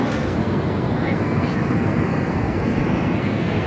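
Steady rushing hiss of rain and river water, with wind on the microphone.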